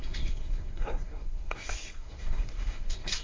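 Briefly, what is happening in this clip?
Cattle loading into a steel stock trailer: hooves knocking and clattering on the trailer floor and the metal gates and panels rattling, in an irregular run of knocks.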